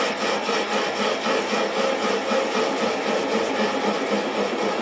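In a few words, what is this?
lathe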